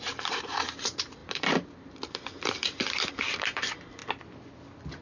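Scissors cutting open a paper Kool-Aid drink mix packet, with the packet crinkling as it is handled. A run of sharp crackles and snips lasts about four seconds. The loudest snap comes a little over one and a half seconds in.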